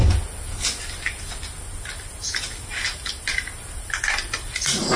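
Light handling clicks and taps, with a dull thump about a third of half a second in. Near the end a handheld butane blowtorch clicks and lights, then hisses steadily.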